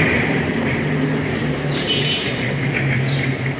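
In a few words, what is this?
vehicle engine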